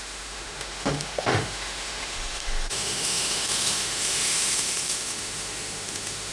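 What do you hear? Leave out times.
Onions and tomatoes frying on high heat in oil in a stainless steel pan: a steady sizzle, with sharp clicks and scrapes now and then from a metal utensil against the pan.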